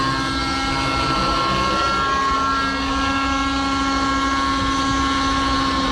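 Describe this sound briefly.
Thunder Tiger Raptor 50 Titan nitro RC helicopter flying, its glow engine and rotor whine running steadily and shifting up and down in pitch a few times as it manoeuvres. Wind gusts rumble on the microphone.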